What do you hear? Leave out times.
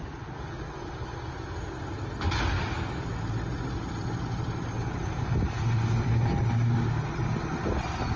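A fire truck's engine runs and pulls away.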